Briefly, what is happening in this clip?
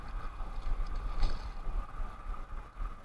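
Wind buffeting the microphone, an uneven low rumble over a steady hum.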